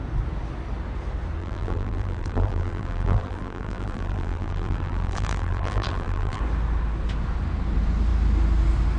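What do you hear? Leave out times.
Urban outdoor ambience: a steady low rumble of road traffic.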